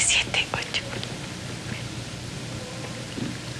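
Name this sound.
whisper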